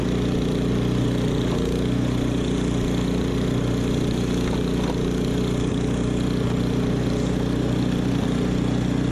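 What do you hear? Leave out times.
Craftsman two-stage tracked snowblower's engine running steadily under load while it augers and throws deep snow.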